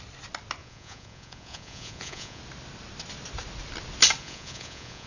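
Light rustling and small clicks as a thin, knife-scored white sheet is flexed in the hands, then one sharp snap a little after three and a half seconds in as a piece breaks off along the score line.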